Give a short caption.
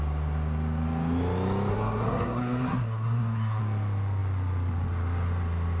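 Triumph Rocket 3 R's 2,458 cc three-cylinder engine heard from the rider's seat while underway.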